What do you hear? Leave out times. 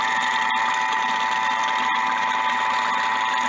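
Thermomix motor running at speed 4, its blades beating softened butter in the mixing bowl: a steady, unchanging whine.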